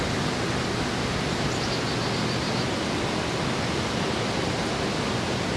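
Steady, even outdoor background noise, with a faint short run of high ticks about two seconds in.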